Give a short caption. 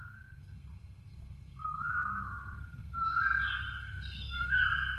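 Wild birds calling loudly.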